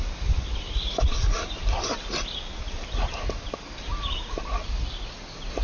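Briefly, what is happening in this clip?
Large knife slicing raw pork on a wooden chopping block: soft scraping and cutting with occasional sharp knocks of the blade on the wood. Faint bird calls in the background.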